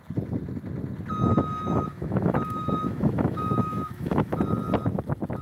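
A skid steer loader's reversing alarm beeping about once a second, starting about a second in, over heavy wind gusting on the microphone, with a loud gust at the very start.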